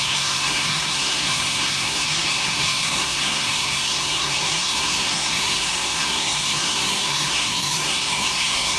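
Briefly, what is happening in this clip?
CNC diamond wire saw running, its water-cooled wire cutting through a granite block.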